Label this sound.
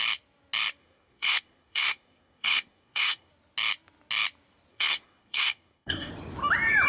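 birds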